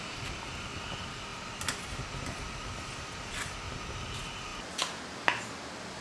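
A spoon clinks a couple of times against a stainless steel saucepan of hot water as a poached egg is lifted out, over a steady low hum. The hum stops about four and a half seconds in, followed by two sharp clinks.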